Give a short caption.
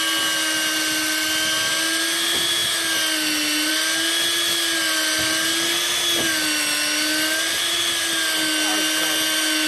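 Electric deep-drop fishing reel's motor whining steadily as it winches line up from the deep, its pitch wobbling slightly as it works.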